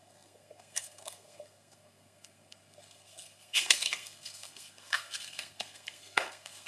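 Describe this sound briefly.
Small cardboard box being handled and opened by hand.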